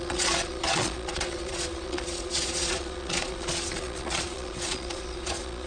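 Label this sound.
spatula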